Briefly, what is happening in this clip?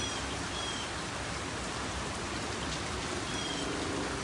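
Steady rain falling.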